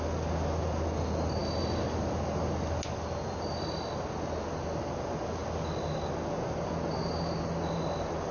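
Woodland ambience: faint, short, high chirps every second or two over a steady low hum, with one sharp click about two and a half seconds in.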